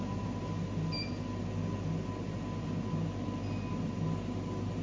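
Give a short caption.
Cornley K-Lite 3 electrolyte analyser running a sample measurement: a steady machine hum with a regular low pulsing, and a few faint short high beeps.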